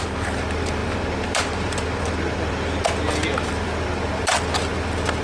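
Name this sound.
digging tool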